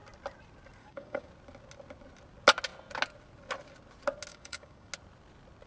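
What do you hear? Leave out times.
Irregular small clicks and taps of a screwdriver and metal parts against a jig saw's metal motor housing as it is reassembled by hand, a few of the taps ringing briefly.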